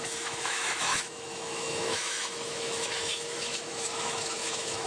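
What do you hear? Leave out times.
Shop vacuum running with a steady whine, its hose nozzle drawn over a milling-machine vise and table to suck up metal chips, with irregular scrapes and rattles as the nozzle passes over the metal.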